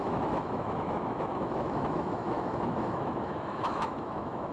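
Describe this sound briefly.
Motorcycle riding at road speed: a steady rush of engine, wind and road noise, with a few short knocks.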